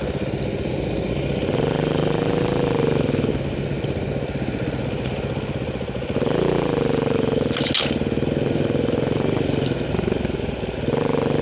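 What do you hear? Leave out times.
Off-road dirt bike engines running at low speed on a rough forest trail.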